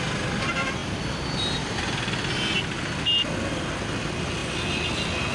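Steady road traffic noise, with a few short, high vehicle horn toots.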